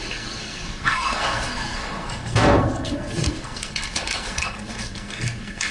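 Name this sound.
kitchen drawer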